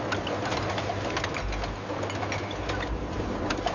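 Bottle-handling machinery on a bottling line running: a steady low hum with many small, irregular clicks.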